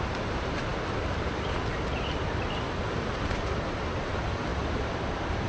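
Steady rushing of flowing river water, with a few faint chirps midway.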